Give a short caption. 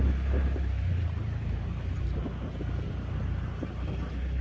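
Motorcycle engine running steadily while riding along a street, heard from on the bike.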